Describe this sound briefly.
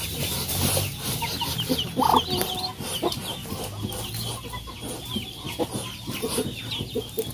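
Muscovy ducklings peeping continually, with high, short, falling notes, while chickens cluck in quick runs of short calls.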